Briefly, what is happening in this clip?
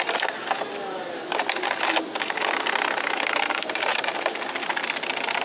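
Plastic splash guard being fitted by hand to a wheel arch: irregular clicks and taps of hard plastic as it is positioned and pressed into place.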